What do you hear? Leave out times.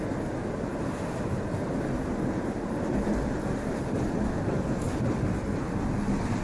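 EP2D electric multiple-unit train running between stations: a steady rumble of wheels on rails and running gear.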